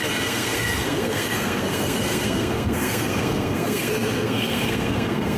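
Loud, steady factory machinery noise, an even hum and hiss with no rhythm or knocks, over faint distant voices.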